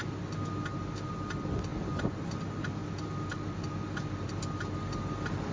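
Vehicle engine idling steadily, with a rapid, even ticking about three times a second and a faint steady high tone over it.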